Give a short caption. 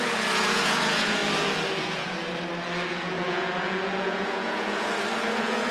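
A field of short-track race cars running at speed around an asphalt oval, several engines sounding at once in overlapping notes.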